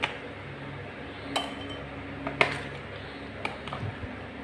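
A spoon clinking against glass tumblers and a plastic tub as jelly cubes are spooned into the glasses: about four sharp clinks, roughly a second apart.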